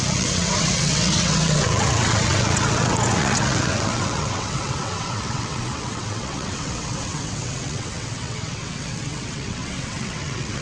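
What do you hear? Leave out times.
Steady low hum of a motor vehicle engine.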